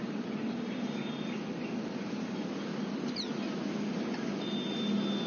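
Steady hum of city traffic, with a few faint high bird calls over it: a short falling whistle about halfway through and a thin held whistle near the end.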